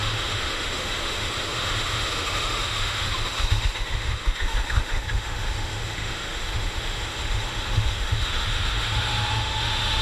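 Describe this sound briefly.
Racing go-kart engine running hard, its pitch climbing slowly several times and dropping back as the kart goes through acceleration and braking, over a constant heavy low rumble.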